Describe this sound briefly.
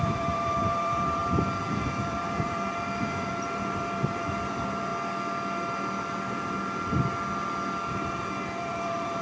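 The 'ronfleur' auxiliary machine of an SNCF BB 22200 electric locomotive spinning up.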